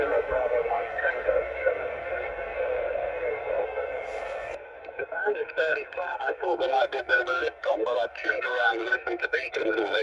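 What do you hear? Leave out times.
A man's voice received over 2 m SSB from the Yaesu FT-817's speaker: thin, narrow-band, hissy speech that is hard to make out.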